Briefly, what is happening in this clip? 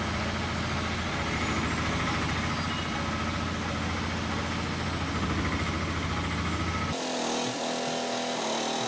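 Engine hum and road noise heard from inside a vehicle driving through town traffic.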